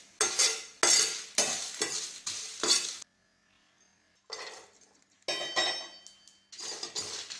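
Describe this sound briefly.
Long metal spoon stirring and scraping whole spices and dried red chillies as they dry-roast in a non-stick pan, in runs of quick strokes with the seeds rattling against the pan.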